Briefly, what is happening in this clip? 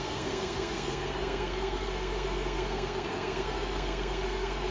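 Class 158 diesel multiple unit standing at a platform with its diesel engines idling in a steady hum.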